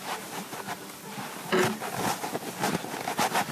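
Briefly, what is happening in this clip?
Handling noise: irregular light clicks, knocks and rustling.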